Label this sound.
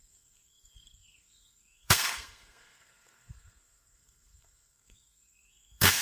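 toy gun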